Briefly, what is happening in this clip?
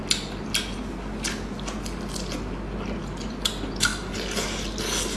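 Close-miked eating of whole spiced octopus.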